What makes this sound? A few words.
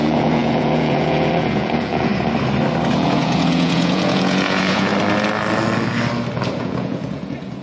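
race car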